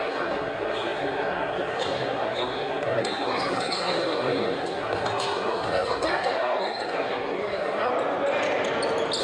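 Live basketball game sounds in a gym: a ball dribbling on the hardwood court, short high sneaker squeaks, and indistinct voices of players, coaches and spectators.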